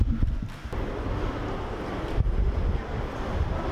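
Loud low rumbling of wind and handling noise on a handheld camera's microphone as it is carried along at a walk.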